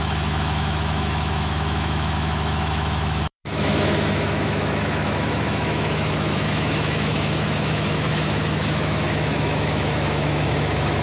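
Large farm-machinery engine running steadily at constant speed. It cuts out for a moment about three and a half seconds in, comes back, and fades out near the end.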